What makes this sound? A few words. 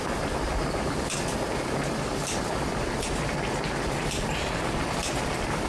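scissors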